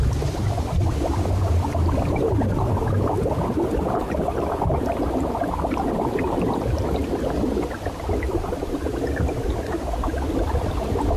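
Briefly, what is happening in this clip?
Muffled underwater bubbling and gurgling of air escaping from helmet-diving helmets, heard through a camera's underwater housing, with low rumbles coming and going.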